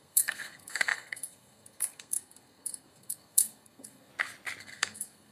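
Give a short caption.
A spoon clinking against a stainless steel plate: a dozen or so sharp, irregular clinks spread through.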